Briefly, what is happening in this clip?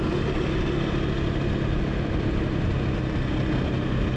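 KTM 520 dirt bike's single-cylinder four-stroke engine running steadily as the bike rides along.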